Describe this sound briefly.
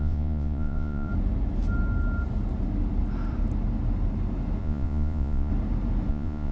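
Steady low engine rumble heard from inside a vehicle cab.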